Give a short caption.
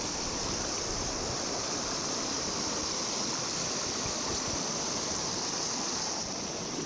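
Fast river current rushing and splashing around a small fishing boat and the legs of the person guiding it through a riffle by hand: a steady, loud rush of water.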